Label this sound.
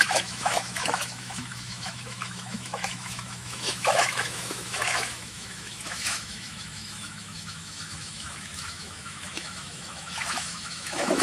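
water splash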